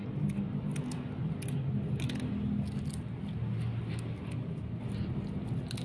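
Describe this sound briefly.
Kitten chewing a hard catfish head, with a series of sharp crunches as its teeth work on the bone. A steady low hum runs underneath.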